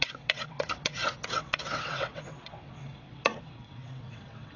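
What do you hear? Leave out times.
Papaya salad being scraped out of a clay mortar onto a plate.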